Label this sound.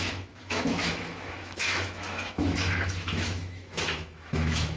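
footsteps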